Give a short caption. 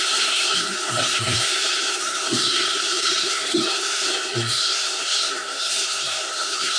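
Tap water running from a faucet-mounted water filter into a sink.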